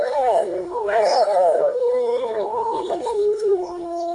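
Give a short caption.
Wolves howling in chorus, many long gliding howls overlapping one another.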